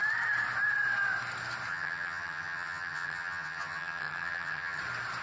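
A rooster crows once at the start, a call of about a second in several linked parts that rise and fall in pitch.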